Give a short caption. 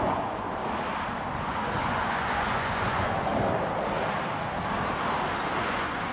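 Steady rushing rumble of distant vehicles, with birds chirping.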